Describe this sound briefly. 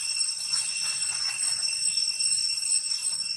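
A steady, unchanging high-pitched ringing drone of insects, with faint scuffing and rustling of monkeys scrambling through dry leaves.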